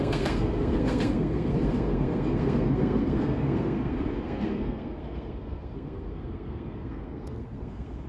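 New York City Subway Z train pulling away: a loud rumble with wheels clacking over rail joints at first, then fading from about four and a half seconds in as the train recedes.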